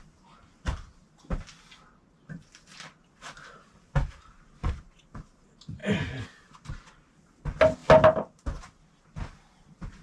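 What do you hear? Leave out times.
Irregular knocks and clatter of kitchen work with pots and utensils, with brief patches of hiss now and then.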